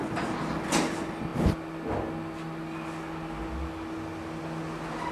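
Subway-station elevator running: its machinery hums steadily at a fixed pitch, with a couple of sharp knocks about a second in and just before two seconds.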